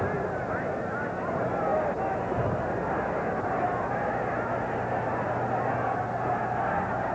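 Boxing arena crowd noise: a steady din of many voices talking and shouting at once, with a constant low electrical hum from the old film soundtrack underneath.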